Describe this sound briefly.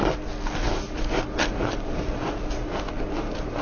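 Frozen shaved ice coated in matcha powder being bitten and chewed.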